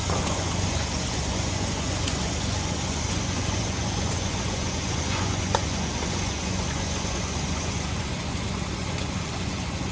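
Diesel engine running steadily: a constant low drone that does not change in speed.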